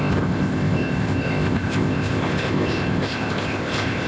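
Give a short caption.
Double-stack container cars of a freight train rolling past, a steady rumble of wheels on rail.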